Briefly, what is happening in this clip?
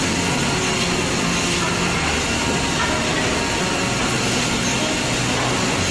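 Woodmaster WM-260 high-speed chalk-mark defect-cutting saw running, its belt conveyor and feed rollers moving a wooden board along: a steady, even machine noise without distinct cuts.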